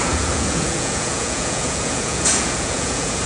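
Steady room hum with air noise, and a short hiss about two seconds in.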